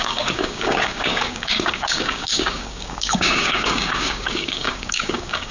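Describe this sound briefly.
Close-up wet chewing and lip-smacking of a person eating soft stuffed vegetables by hand, with many small mouth clicks and two brief low hums.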